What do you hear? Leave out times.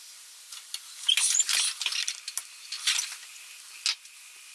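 Scattered light clicks, taps and scrapes of a small screwdriver working against the oil rain lamp's pump and its plastic outlet fitting, as the fitting and tubing are pried loose.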